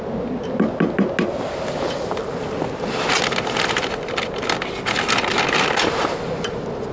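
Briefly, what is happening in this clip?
Small camp-kitchen items handled on a table: a single click.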